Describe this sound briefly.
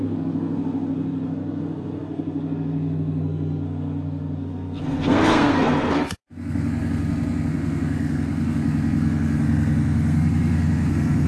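5.7-litre Hemi V8 in a VW Beetle hot rod running at a steady, pulsing idle.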